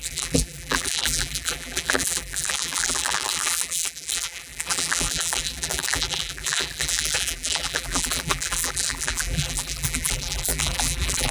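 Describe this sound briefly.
Clear plastic card sleeves and binder pocket pages crinkling and rustling as photocards are slid in and out of the pockets, with small clicks and taps throughout.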